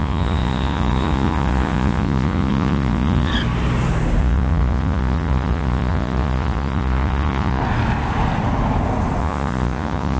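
Steady road traffic on a busy city avenue: cars driving past, with engine hum and tyre noise.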